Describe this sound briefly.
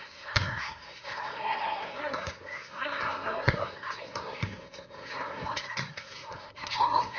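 Several women's voices calling out and chattering during a volleyball rally, broken by a few sharp slaps of hands and forearms striking the volleyball.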